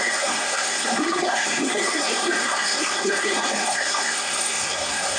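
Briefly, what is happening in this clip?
Soap extruder running: its electric motor and screw work soap through the barrel with a steady churning noise.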